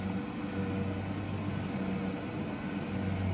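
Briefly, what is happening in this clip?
Diesel engine of a Kubota rice combine harvester running hard as its tracks churn through deep mud.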